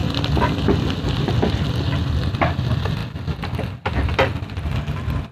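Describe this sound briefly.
Salmon fillets sizzling as they fry in oil on a grill plate, a steady hiss with scattered pops and crackles.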